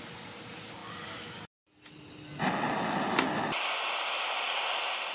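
Water spraying from a homemade PVC-pipe sprinkler, a steady hiss. After a short cut, a butane canister torch is heard: a sharp click, then the torch flame hissing steadily and louder.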